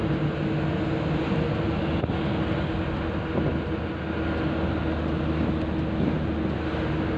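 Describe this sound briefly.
Truck's diesel engine running steadily while hauling a 10-ton load, heard from inside the cab as a continuous low drone.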